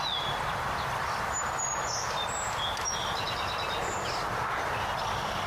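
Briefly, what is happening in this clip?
Small birds chirping a few short calls over steady outdoor background noise.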